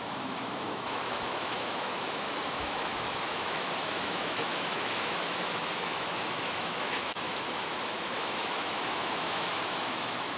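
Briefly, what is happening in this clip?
Steady outdoor background hiss.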